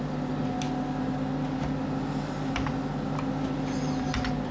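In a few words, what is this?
computer keyboard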